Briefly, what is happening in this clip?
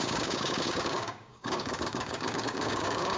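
Pneumatic impact wrench hammering 19 mm bolts out of a Jeep Wrangler JK's gas-tank skid plate. It comes in several runs.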